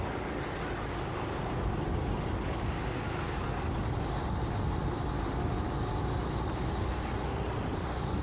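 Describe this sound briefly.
Racing kart engine running at speed, a loud, steady, dense noise with no break.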